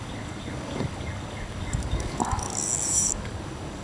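A high-pitched, finely pulsed insect trill starts about two seconds in and cuts off sharply after about a second and a half. Underneath it, faint short high chirps repeat evenly throughout.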